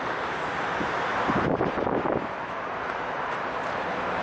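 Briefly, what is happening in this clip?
Outdoor city ambience.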